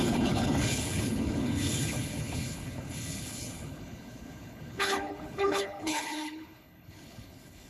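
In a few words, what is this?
train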